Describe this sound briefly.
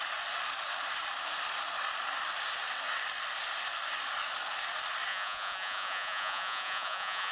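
Tractor-mounted round-bale wrapper running with the tractor, turning a haylage bale and winding stretch film around it: a steady mechanical hiss and whir.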